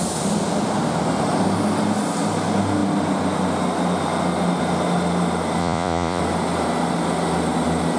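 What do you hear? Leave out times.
Class 158 diesel multiple unit pulling out of the station under power, its underfloor diesel engines running with a steady whine above them.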